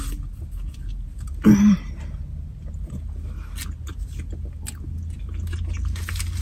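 A woman chewing pizza close to the microphone, with soft scattered mouth clicks over a low steady hum. A short voiced sound comes about two seconds in.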